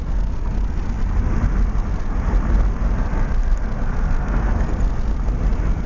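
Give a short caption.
Car driving, heard from inside the cabin as a steady low road rumble.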